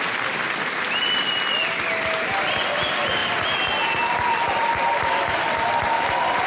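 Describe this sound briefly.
A large audience applauding steadily.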